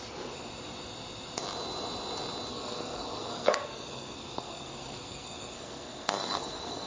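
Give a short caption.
TIG welder tacking a thin sheet-metal fender seam.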